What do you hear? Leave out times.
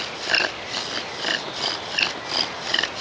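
Bow drill in use.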